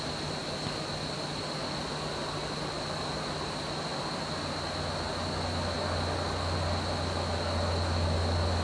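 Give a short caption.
Homemade pulse motor running very quietly on its capacitors.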